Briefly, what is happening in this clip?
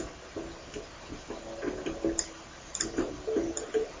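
A few scattered sharp clicks over faint background noise.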